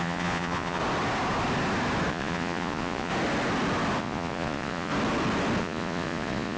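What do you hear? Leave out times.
Loud, steady rushing noise of a military fighter jet's engine flying over.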